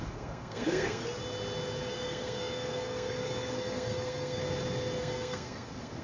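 Toyota Prius's electric coolant pump spinning up with a rising whine about half a second in, then running with a steady hum for about four and a half seconds before cutting off; it starts up again just at the end. It is being run to draw coolant in and push air out while the cooling system is bled.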